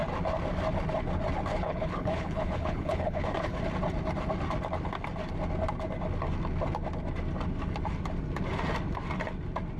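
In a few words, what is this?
iced drink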